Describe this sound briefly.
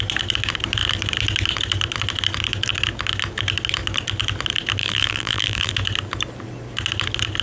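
Bakeneko mechanical keyboard with an FR4 plate and lubed OP Black switches being typed on at a fast, steady pace.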